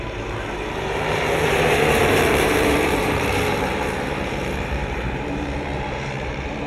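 The four glow-plug piston engines of a 1:10 scale RC Lockheed Super Constellation running together in flight. The sound grows louder to a peak about two seconds in as the model passes, then fades as it flies away.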